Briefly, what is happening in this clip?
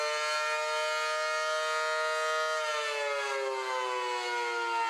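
Model 5T mechanical outdoor warning siren sounding the wavering Attack signal.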